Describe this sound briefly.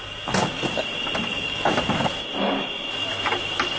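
Insects chirring at night.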